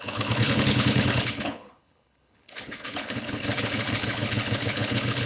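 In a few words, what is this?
sewing machine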